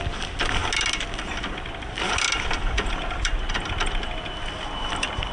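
Bajaj Discover 125 being kick-started: the kick lever is stamped down with a ratcheting rattle as the single-cylinder engine turns over, twice, about a second and a half apart, without the engine catching.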